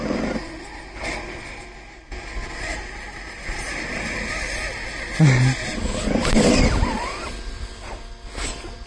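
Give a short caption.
Scale RC crawler truck driving through deep snow: its small electric motor and drivetrain working in spells while the tyres churn the snow.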